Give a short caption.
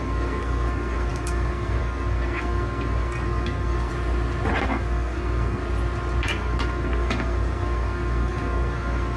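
Scattered light clicks and taps of small metal hardware being handled, a screw and washers being fitted into a chair footrest's metal bracket by hand.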